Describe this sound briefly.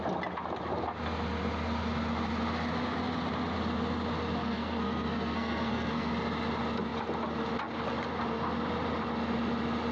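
Hyundai 220-9S hydraulic excavator's diesel engine running steadily under load with a constant hum, while rocks crack and grind as the excavator works the stone fill.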